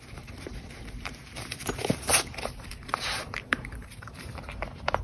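Dachshund puppy foraging in a fleece snuffle mat: faint, scattered rustles and clicks, with bites and crunches as it finds and chews treats.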